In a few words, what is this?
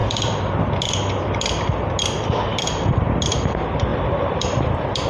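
ratchet wrench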